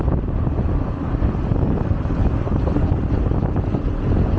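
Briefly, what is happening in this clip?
Road traffic with vehicle engines running and wind buffeting the microphone: a steady low rumble.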